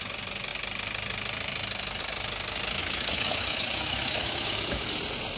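Mahindra pickup truck's engine running as it pulls away and drives past close by on a dirt track, growing louder to a peak about three and a half seconds in, then easing off as it moves away.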